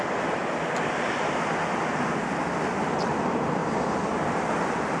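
Steady roar of ocean surf breaking on a rocky shore.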